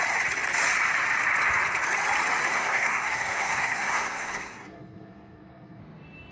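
Tank driving: a steady, noisy run of engine and clattering tracks that fades out about five seconds in.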